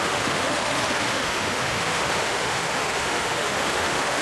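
Steady rushing of small waves washing onto a sandy beach.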